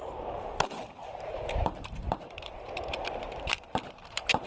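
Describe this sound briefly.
A string of .45 ACP pistol shots from a Les Baer Extreme Tactical 1911, fired at irregular spacing throughout, singly and in quick pairs.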